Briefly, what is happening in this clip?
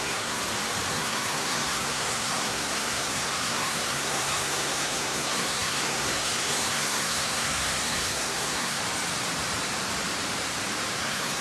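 Several Lionel toy trains running together on metal three-rail track, a steady whirring rush of wheels and motors that holds at one level throughout.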